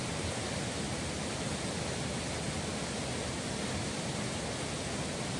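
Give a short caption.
Whitewater of a river cascade rushing over rock ledges, a loud, steady rush of water with no breaks.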